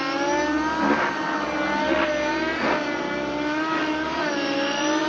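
O.S. MAX-55HZ two-stroke glow engine of a JR Vibe 50 NEX RC helicopter running at high revs in 3D flight, its pitch rising and dipping repeatedly as the load changes. A few times the rotor noise surges in short whooshes.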